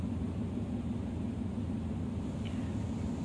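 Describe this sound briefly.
Steady low rumble of a passenger ferry's engines, heard from the deck as the ship comes in to berth.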